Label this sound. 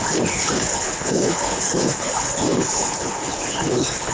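nature ambience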